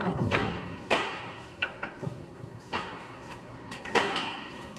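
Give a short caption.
The heavy front steering knuckle and CV axle of a 2007 Dodge Ram 1500 being wrestled onto the lower ball joint: irregular metal clunks and knocks, a dozen or so, as the parts are shifted and bumped into place.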